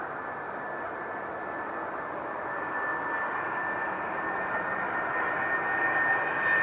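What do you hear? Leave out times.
McDonnell Douglas MD-11F freighter's GE CF6 turbofan engines on final approach: steady jet noise with a high whine running through it, growing louder as the aircraft comes closer.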